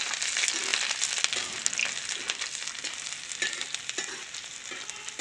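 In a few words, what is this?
frying oil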